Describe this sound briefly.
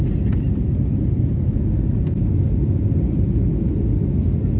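Jet airliner cabin noise: a steady low rumble of the engines and airflow, heard from inside the passenger cabin while the plane climbs after takeoff.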